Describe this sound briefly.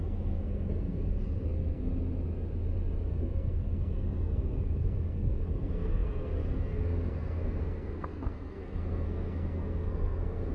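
Steady low mechanical rumble of city background noise.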